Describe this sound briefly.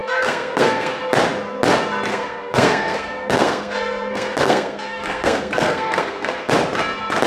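Church bells ringing.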